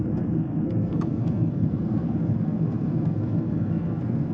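Steady low cabin rumble inside a Boeing 777-200ER in flight, from its GE90 engines and the air rushing past the fuselage.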